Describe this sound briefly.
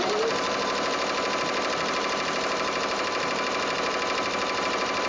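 Ricoma MT-1501 15-needle embroidery machine starting a design.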